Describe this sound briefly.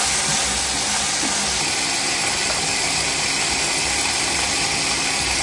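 Meat frying and sizzling in a frying pan while being stirred with chopsticks.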